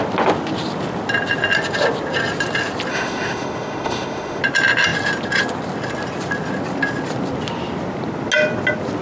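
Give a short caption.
Scattered metal clinks and clicks, several with a short ringing tone, as metal oil-slinger paddles and their bolts are set onto a Ford Model T flywheel and bolted down.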